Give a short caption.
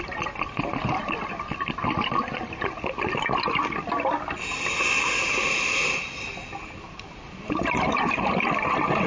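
Scuba diver breathing through a regulator.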